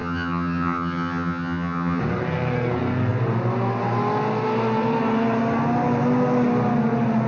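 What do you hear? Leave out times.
A pack of 1600cc autocross cars racing on a dirt track, several engines revving up and down at once as they slide through a corner.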